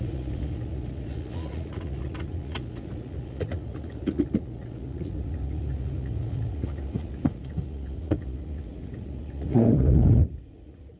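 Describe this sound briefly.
A car driving slowly in traffic, heard inside the cabin: a steady low rumble with scattered light clicks.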